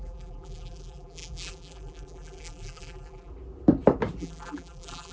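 Rubbing and scratching as the protective covering is worked off the ends of wooden loom beams, then a few sharp wooden knocks about three and a half seconds in as two beams are set down on the floor.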